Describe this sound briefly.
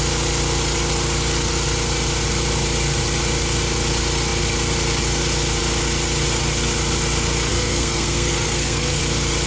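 Pressure washer's 459 cc SUA 460 engine running steadily.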